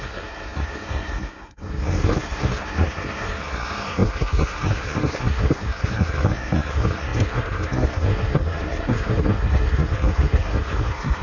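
Electric skateboard riding on an asphalt path: the low rumble of the wheels, with many small knocks from bumps in the surface and wind buffeting the moving microphone. A faint electric-motor whine runs underneath. The sound drops out briefly about one and a half seconds in.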